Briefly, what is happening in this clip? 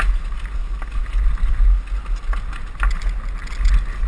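Mountain bike ridden fast down a rough dirt trail, heard from a helmet camera.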